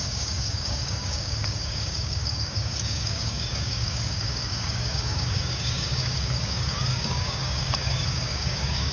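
Steady, high-pitched insect chorus with a quick pulse, over a low rumble and a few faint clicks.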